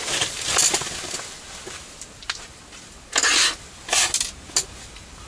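Several brief rustles and light knocks of hands handling a cloth rag and fishing gear, including a short sharp click near the end.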